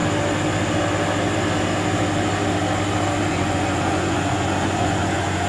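Steady electrical hum from a powered-up vintage valve RF signal generator, a constant low hum over a background hiss.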